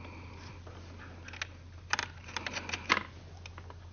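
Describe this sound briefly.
Scattered light clicks, taps and rustles of hands working a wiring harness and zip ties in an engine bay, over a steady low hum.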